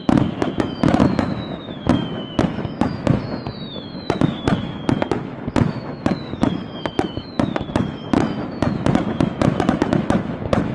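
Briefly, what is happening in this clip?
Fireworks display: a dense, irregular run of booms and cracks from aerial shells bursting, over a continuous low rumble.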